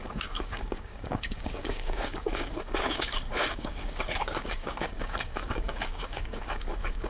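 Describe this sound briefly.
Close-miked eating sounds: biting into braised ribs, tearing meat from the bones and chewing, heard as a steady run of irregular sharp clicks and short crunchy bursts.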